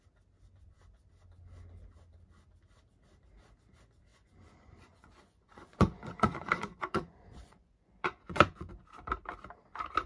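Screwdriver scraping and clicking as small screws are worked out of a plastic RC foam-wheel hub. It is faint at first, then from about five and a half seconds in comes a run of louder, irregular scrapes, clicks and knocks.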